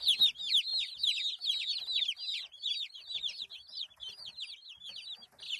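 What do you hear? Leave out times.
A flock of newly arrived Cobb 500 broiler chicks peeping nonstop, many short, high, downward-sliding peeps overlapping.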